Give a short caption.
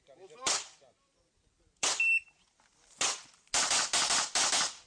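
Handgun shots fired rapidly in an IPSC practical shooting stage: dozens of sharp cracks, often in quick pairs, with short pauses between strings.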